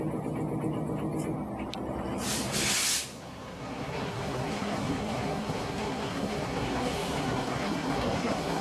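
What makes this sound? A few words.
train engine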